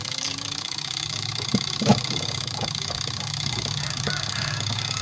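Small clicks and taps of bolts being fitted into a washing machine's spin-dryer gearbox mounting, the sharpest about two seconds in, over a steady low hum.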